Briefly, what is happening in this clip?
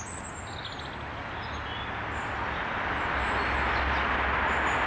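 Small songbirds chirping in short scattered calls over a rushing background noise with a low hum that grows steadily louder, typical of distant road traffic heard through woodland.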